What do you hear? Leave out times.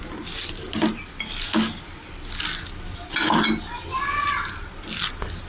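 A hand squishing and kneading wet mashed cauliflower with flour, onion and spices in a ceramic bowl, mixing a cauliflower chop batter. It makes a string of short, irregular wet squelches.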